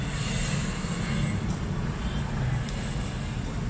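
Steady hum and hiss of background noise, with a couple of faint clicks from handling near the middle.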